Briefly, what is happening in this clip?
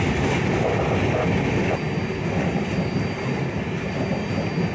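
Passenger train coach running along the track.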